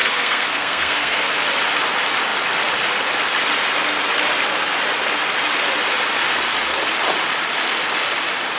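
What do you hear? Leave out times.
Water from a tiered fountain splashing into its basin.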